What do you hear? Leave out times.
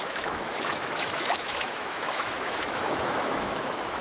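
Sea water splashing and rushing along a moving canoe, a steady wash with small splashes and clicks scattered through it, rising and falling in slow swells, with some wind on the microphone.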